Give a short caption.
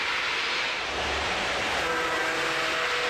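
Lionel Amtrak Acela O-gauge model train running at speed on three-rail track with a steady rush of wheels and motors.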